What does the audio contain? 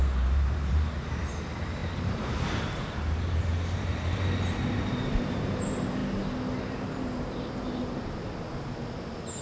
Sound effects > Human sounds and actions
MALLORCA VILLAGE 01
Recorded on a small square in a residential neighbourhood near Palma. People talking, cars and scooters rifding by. Recorded with a Zoom H6 and compressed a little
BACKGROUND, MALLORCA, AMBIENCE, FOLEY